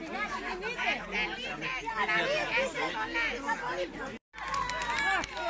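A crowd of people talking over one another at once, several voices overlapping. The sound cuts out for a split second past the middle.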